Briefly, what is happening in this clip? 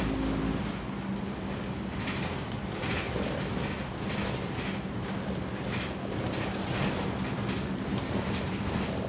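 Scania double-decker bus heard from inside while driving: a steady hum from the engine and its cooling fan, with interior panels rattling and clicking.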